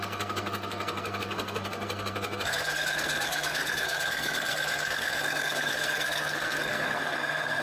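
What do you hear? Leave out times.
Scattered knocks and cracks of bark being split off a wooden stick.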